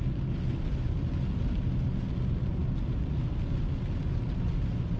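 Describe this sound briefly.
Car driving in rain, heard from inside the cabin: a steady engine and tyre drone with rain on the windshield.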